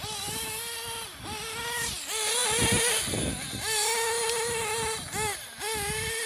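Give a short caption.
Small nitro glow engine of an LRP S8 BX 1/8-scale RC buggy running at high revs, its pitch rising and falling over and over as the car accelerates and backs off.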